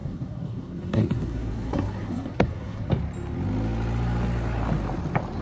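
SsangYong Rexton Sports pickup's diesel engine pulling up a rocky gravel slope, its note rising and falling, with sharp cracks of stones popping and crunching under the tyres several times.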